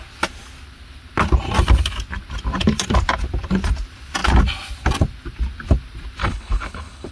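A power drill's whine cuts off just after the start. Then comes a string of irregular knocks, clicks and rustles as the drill and a gable vent are handled against the wooden wall framing.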